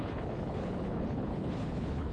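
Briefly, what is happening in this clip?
Wind buffeting the microphone over a boat's motor running with a steady low hum.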